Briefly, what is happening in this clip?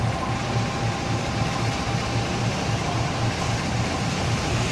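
Diesel engine of a train standing at the station, running steadily at idle: a low, evenly pulsing hum with a faint steady whine above it.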